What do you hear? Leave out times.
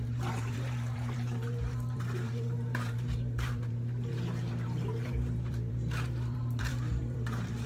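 Water splashing in several short bursts as it is poured and tipped from a plastic dipper, over a steady low hum.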